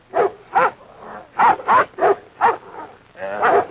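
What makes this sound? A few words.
dog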